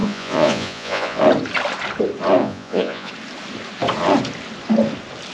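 Small waves lapping and sloshing against the hull of an aluminum jon boat in a string of irregular slaps, with water splashing near the side.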